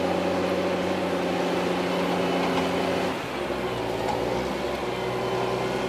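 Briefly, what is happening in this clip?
Diesel engine of a Challenger MT765B rubber-tracked tractor running steadily under ploughing load as it pulls an eight-furrow plough through the soil. The engine note shifts in pitch several times.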